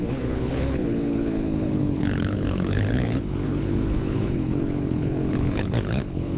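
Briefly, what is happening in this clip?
Yamaha YFZ450R quad's single-cylinder four-stroke engine running under load while being ridden, its revs repeatedly rising and falling on the break-in ride of a new engine.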